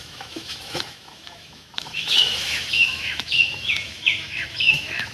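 A bird calling a quick run of short, falling chirps, about three a second, starting about two seconds in. A few faint knocks come through in the first part.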